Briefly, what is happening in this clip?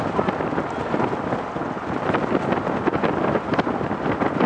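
Wind buffeting the microphone and road noise of a moving vehicle, a continuous rushing rumble.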